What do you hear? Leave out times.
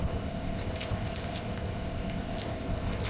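Budgie pecking and nibbling at a hanging plastic toy and the treat fixed to it: irregular small clicks and taps of beak on plastic and treat.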